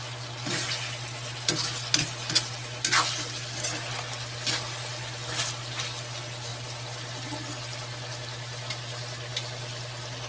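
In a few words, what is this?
frying pan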